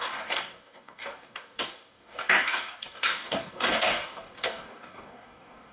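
Metal door chain lock being slid along its track and unhooked: a run of sharp metallic clicks and rattles that stops about four and a half seconds in.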